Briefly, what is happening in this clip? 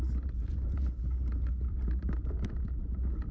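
Loud wind rumble on an action camera's microphone while mountain biking along a rough dirt track, with many short clicks and rattles from the bike over bumps.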